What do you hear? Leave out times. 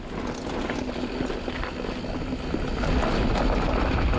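Canyon Spectral AL 6.0 mountain bike riding down a dirt trail: tyres rolling over loose ground with constant rattling and clicking of the bike, and wind on the chest-mounted camera.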